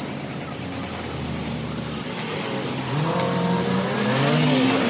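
A car passing by, its engine note rising and falling while tyre noise swells to its loudest near the end.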